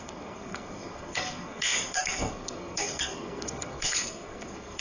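Metal spoon clinking against a glass bowl while stirring chicken pieces in a wet marinade: about eight sharp, irregular clinks with a brief bright ring, starting about one and a half seconds in.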